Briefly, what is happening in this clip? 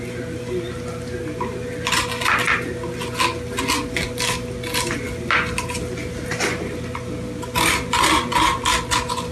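A spoon scraping the seeds and stringy pulp out of a halved spaghetti squash, in runs of quick strokes with pauses between them, over a steady faint hum.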